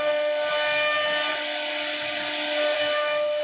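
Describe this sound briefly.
CNC router spindle running with a steady high whine as its bit carves wood, with a hiss of cutting underneath.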